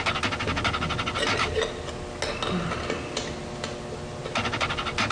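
Hand ratchet clicking in three quick runs of fast, even clicks while driving in the two Loctited screws that hold a plate inside the transmission case.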